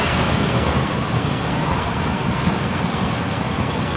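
Steady background noise, a low rumble with hiss and no distinct events.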